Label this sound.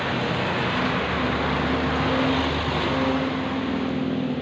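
vehicle engine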